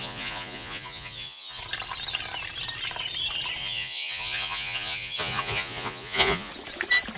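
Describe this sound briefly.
Water trickling and splashing from a small pipe into a shallow plastic basin as it fills, with scattered small drips and plops.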